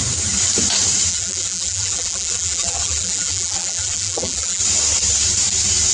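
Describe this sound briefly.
Diced potato mixture frying in a shallow metal pan, a steady high sizzle with occasional light knocks of a utensil on the pan.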